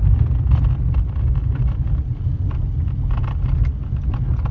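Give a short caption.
Low road rumble heard inside a car driving over a rough rural road, with light clicking and rattling.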